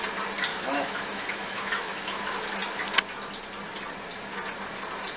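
Hands squishing fish pieces through wet batter in a bowl, with small wet squelches and ticks over a steady hiss; one sharp click a little over two and a half seconds in.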